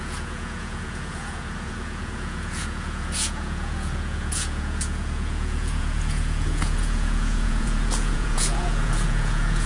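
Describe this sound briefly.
A steady low motor-like hum.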